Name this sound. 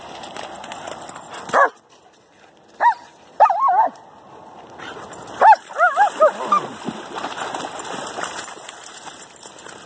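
dog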